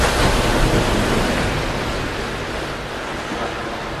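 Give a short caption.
Waves breaking and washing up on the beach, in two long surges.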